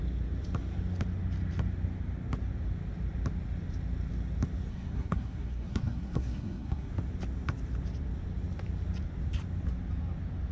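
Basketball bouncing irregularly on an outdoor hard court as it is dribbled, sharp separate bounces over a steady low rumble.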